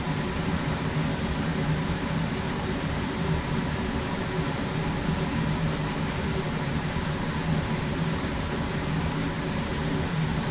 the ahja river resonating inside a wooden grain chute in a ruined mill on the old post road in põlvamaa, estonia. WLD, world listening day